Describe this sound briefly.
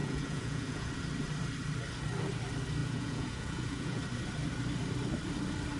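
Engine and road noise of a moving motor vehicle heard from inside it, a steady low rumble with no clear change in speed.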